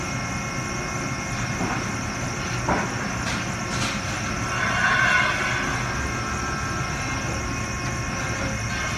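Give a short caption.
Fasti 225-32-6 servo-hydraulic CNC folding machine running with a steady hum.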